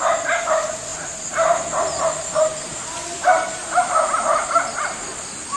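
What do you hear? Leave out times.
Rural paddy-field ambience: a steady high-pitched insect drone.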